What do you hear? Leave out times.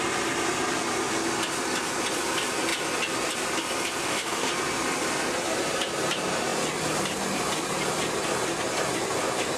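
Metal spatula striking and scraping a wok as fried noodles are stir-fried and tossed: many quick clanks and scrapes over a steady frying hiss.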